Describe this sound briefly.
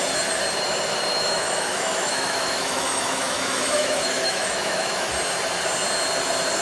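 Bissell Pet Hair Eraser corded handheld vacuum running steadily as it is worked over a carpet: an even rush of air with a thin high motor whine on top.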